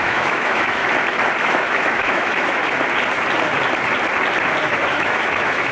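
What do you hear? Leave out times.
Audience applauding steadily: many hands clapping together in a dense, unbroken patter.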